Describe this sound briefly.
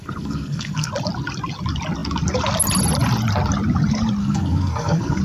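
Water trickling and lapping along the hull of a pedal fishing kayak under way.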